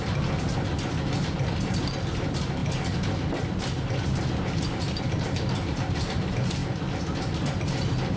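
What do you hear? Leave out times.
Antique belt-driven lathe and overhead line shaft with flat leather belts running, a dense, even mechanical clatter.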